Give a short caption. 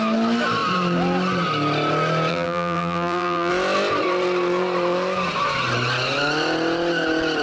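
A car doing a burnout in a pit: the engine is held at high revs, its pitch rising and falling, while the tires squeal continuously.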